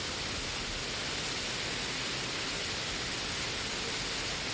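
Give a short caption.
Steady wind blowing: a dense, even hiss with a low rumble underneath that swells and eases.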